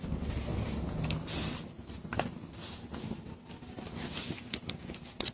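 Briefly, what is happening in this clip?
A Rottweiler licking a cat's fur: irregular wet licking and smacking clicks.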